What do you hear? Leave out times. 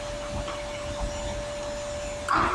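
Drill press running a small sanding drum, a steady motor hum throughout.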